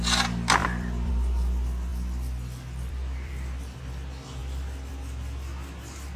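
Two quick brushing pats about half a second apart near the start, from hands handling flour-coated chicken fingers, over a steady low hum.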